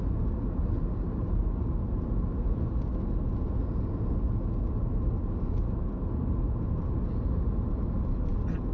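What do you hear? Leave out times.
Steady road and engine noise inside a moving car's cabin, with tyre rumble and a low drone.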